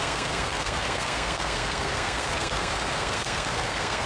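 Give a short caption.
Steady rain falling: an even hiss sprinkled with many small, sharp drop ticks.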